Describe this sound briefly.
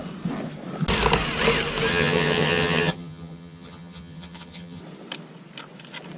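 Black & Decker cordless drill boring into the head of a stripped steering-wheel bolt, widening the hole for a screw extractor.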